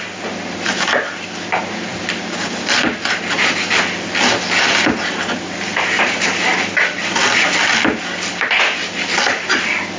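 Chef's knife dicing an onion on a plastic chopping board: irregular knocks of the blade striking the board, with some scraping as it slices through, stopping about a second before the end.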